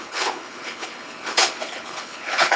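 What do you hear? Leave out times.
Handling of a small cardboard parts box being picked up and opened: scattered light clicks, taps and rustles.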